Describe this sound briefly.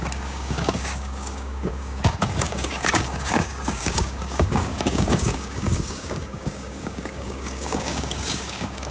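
Small cardboard product boxes being shuffled and knocked against each other by hand inside a shipping carton, with rustling and irregular knocks.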